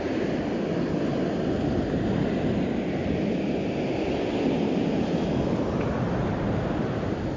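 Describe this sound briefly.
Wind buffeting the microphone in rough weather, a steady rumbling rush over breaking surf on the beach.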